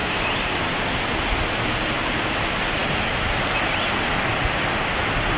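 Steady, even outdoor hiss with no distinct events, its high part strongest.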